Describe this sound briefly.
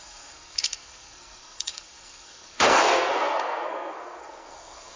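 Snub-nosed .38 Special revolver (Smith & Wesson 360) firing.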